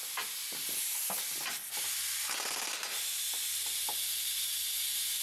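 Impact wrench hammering on a suspension bolt in a short burst about two seconds in, after a few scattered clicks, over a steady hiss.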